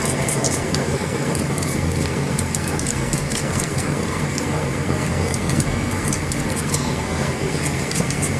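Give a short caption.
Fingers pressing and shaping raw minced-meat köfte patties: soft, sticky patting with many faint quick clicks, over a steady low hum.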